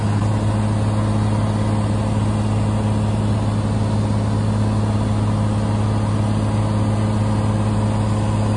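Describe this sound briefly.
Cessna 182 cabin noise in cruise flight: the piston engine and propeller's steady, unchanging low drone.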